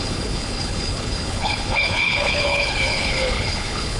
Soundscapes > Nature
6AM country morning atmos with roosters and cicadas
Recorded at 6 AM on an August morning in the Cycladic island of Tinos in Greece. A variety of roosters and cicadas can be heard as the Panormos Bay wakes up. Field-recording using an Olympus LS-11 linear PCM recorder. 16-bit, stereo.
6AM, ambiance, roosters, atmos, ambience, island, country, Greece